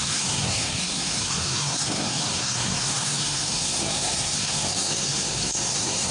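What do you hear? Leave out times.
Electric straight-knife cloth cutting machine running steadily, its motor-driven upright blade moving up and down as it cuts through a thick stack of fabric layers.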